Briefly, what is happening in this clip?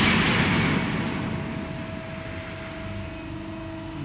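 Factory machinery running with a steady hum.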